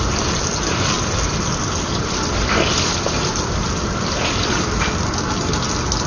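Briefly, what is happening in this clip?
Kitchen faucet running steadily into a stainless steel sink while a sponge is rinsed under the stream and wiped along the sink.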